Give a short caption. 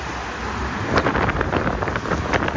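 Steady rumble of road traffic with wind buffeting the microphone.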